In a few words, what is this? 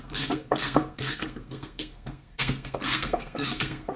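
screwdriver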